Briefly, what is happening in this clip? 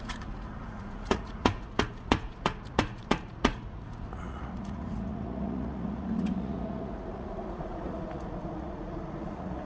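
Knocking on a door.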